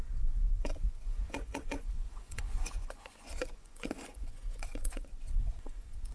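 Metal tongs clinking against hot stones and the rim of an aluminium milk can as the stones are loaded into the can for khorkhog: a few sharp clinks, three in quick succession about one and a half seconds in, over a steady low rumble.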